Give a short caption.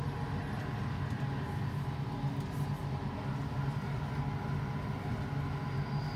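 Driverless Kelana Jaya line LRT train, a linear-motor train, running on elevated track, heard from inside the front of the car.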